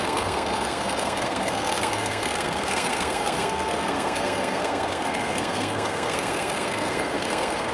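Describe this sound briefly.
Radio-controlled model tractor pulling a model manure spreader, its small electric motors giving a steady high whine over a constant background hiss.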